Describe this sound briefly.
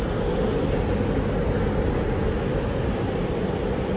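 Steady road traffic noise from a street with a bus, cars and a motorbike driving past, starting suddenly with no build-up.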